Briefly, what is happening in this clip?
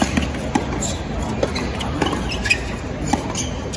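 Tennis rally: sharp, irregular racquet strikes on the ball and ball bounces, over a steady murmur from the crowd.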